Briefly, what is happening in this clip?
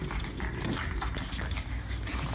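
A small puppy scampering around a room, with irregular light taps and clicks from its paws, over low handling rumble from a handheld phone.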